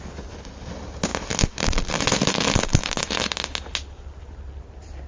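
A Korsar-4 firecracker with an added effect goes off on ice. A couple of sharp cracks come about a second in, then a dense run of rapid, loud crackling pops lasts about two seconds and ends with one last crack about three and a half seconds in.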